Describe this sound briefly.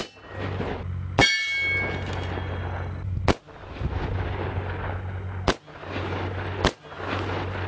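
Gunshots fired one at a time at ballistic test targets.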